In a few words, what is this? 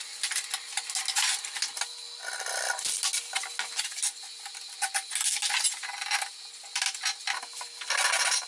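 handsaw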